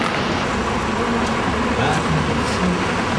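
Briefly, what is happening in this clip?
City street traffic noise, with buses and cars going by and indistinct voices of people nearby talking.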